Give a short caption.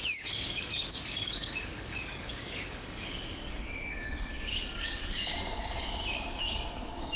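Nature ambience recordings.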